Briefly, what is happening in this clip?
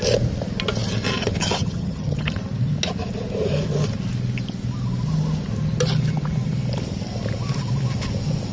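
Metal ladle stirring soup in a stainless steel stockpot, scraping and knocking against the pot now and then.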